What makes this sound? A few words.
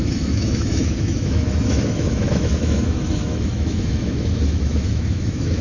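freight train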